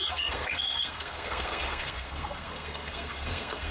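A bird calls four short whistled notes, rising and arching, in the first second, then stops. Water laps and trickles around the rocks, under a steady low rumble.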